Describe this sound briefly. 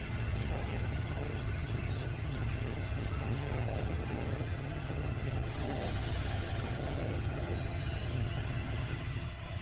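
Freight train of hopper wagons rolling past with a steady low rumble and a faint high wheel squeal.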